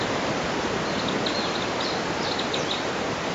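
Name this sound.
bird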